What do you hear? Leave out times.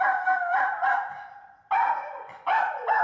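Poodle howling.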